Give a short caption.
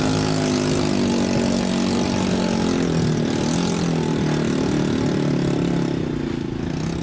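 Engine of a small outrigger fishing banca running steadily under way, over the rush of spray and wind.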